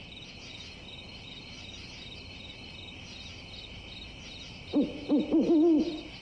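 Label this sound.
owl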